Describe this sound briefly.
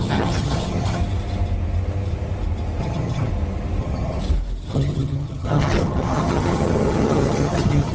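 1987 Valmet-OTIS hydraulic elevator running up between floors, heard from inside the car: a steady low hum from its hydraulic drive with a few small clicks.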